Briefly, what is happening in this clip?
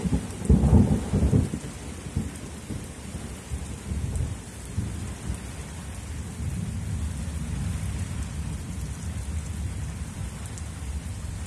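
Steady hiss of heavy rain.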